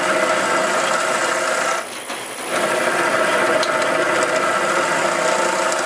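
Bowl gouge cutting a spinning wooden bowl blank on a wood lathe: a steady scraping cut that drops away briefly about two seconds in and again near the end.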